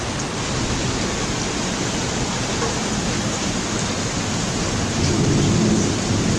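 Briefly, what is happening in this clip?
Hailstorm: hail and rain coming down hard in a steady, dense patter.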